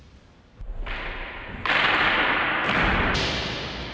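Loud impacts from a longsword sparring exchange, feders striking and feet landing on the wooden floor, about a second in and again just before two seconds, each followed by a long echo that dies away slowly in the hard-walled court.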